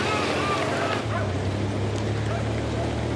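Outdoor field sound of a road race on the broadcast feed: a steady rushing noise with a low engine hum that grows stronger about a second in, and faint distant voices.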